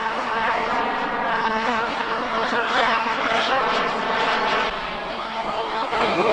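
Turbine engine of a giant-scale RC F-100 Super Sabre model jet in flight: a steady rushing jet roar with a sweeping, phasing sound as it moves across the sky. It dips about four and a half seconds in, then grows louder as the jet comes closer, with a thin high whine near the end.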